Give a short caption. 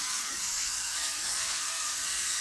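Battery electric hair trimmer buzzing steadily as it is run over the neck and chest hair.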